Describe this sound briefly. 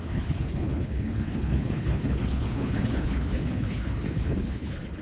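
Double-stack intermodal freight train rolling past at close range: steel wheels of the loaded well cars on the rails, a steady deep rumble.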